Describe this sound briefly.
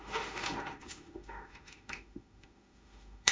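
Sharp snaps and clicks of plastic clips, connectors and wiring being pulled and cut out of a washer dryer.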